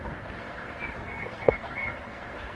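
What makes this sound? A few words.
bird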